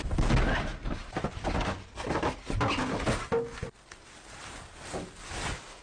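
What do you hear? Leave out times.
Unwrapping a refrigerator: a box cutter slitting and tearing its plastic packaging, with dense scraping, crackling and knocks.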